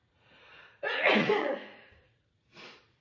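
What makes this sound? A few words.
sneeze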